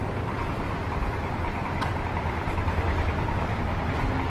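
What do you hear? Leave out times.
Outdoor city ambience.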